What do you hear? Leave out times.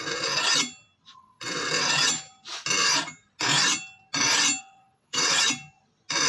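Flat hand file rasping along the edge of a steel axe head clamped in a bench vise, sharpening the edge.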